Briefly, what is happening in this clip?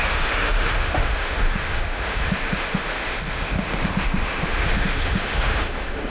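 Wind buffeting the camera microphone of a mountain bike on the move, a gusty low rumble throughout.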